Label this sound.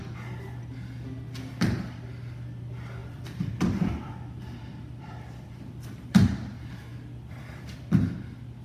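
burpees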